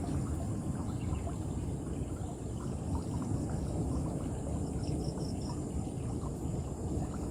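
Outdoor ambience: a steady high-pitched insect drone over low rumbling noise, with a short run of four quick chirps about five seconds in.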